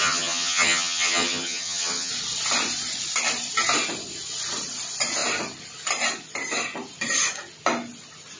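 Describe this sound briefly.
Chopped onions sizzling in butter and oil in a nonstick kadai, frying lightly toward a pale pink.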